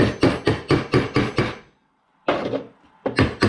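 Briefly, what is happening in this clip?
Rapid hammer taps on the dental compressor motor's end cover, driving it off the rotor bearing.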